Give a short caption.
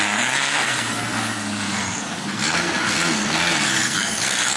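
Off-road race buggy engine revving hard, its pitch rising and falling over and over as the throttle is worked on and off.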